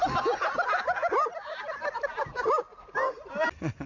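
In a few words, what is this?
laughter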